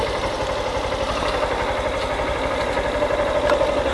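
Motorcycle engine running steadily at low revs as the bike rolls slowly along a paved street, with an even hum and no change in speed.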